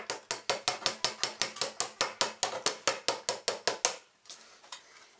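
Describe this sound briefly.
A ratchet wrench being worked on a particleboard drawer.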